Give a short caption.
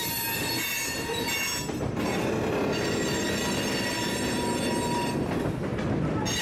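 Freight train of covered hopper cars rolling past, its steel wheels running on the rails with a steady rumble.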